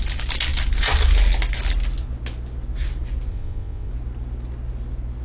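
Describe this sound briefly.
Stiff chrome trading cards being handled and slid against one another as they are sorted.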